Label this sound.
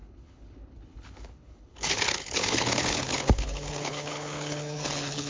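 string trimmer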